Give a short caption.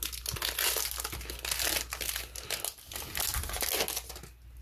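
Foil trading-card booster pack wrapper being torn open and crinkled by hand.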